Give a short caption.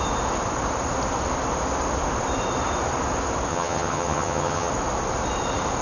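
Steady high-pitched trill of background insects, an unbroken chorus.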